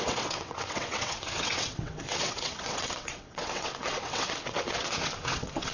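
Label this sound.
plastic film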